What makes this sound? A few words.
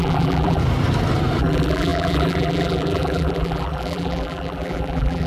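motor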